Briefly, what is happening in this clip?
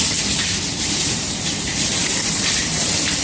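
Water gushing steadily from a garden hose as it is sprayed around, with uneven splashing.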